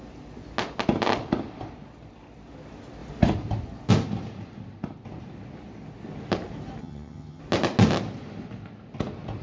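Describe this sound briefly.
Aerial firework shells bursting in a string of sharp bangs, some single and some in quick clusters, each trailing off in an echo.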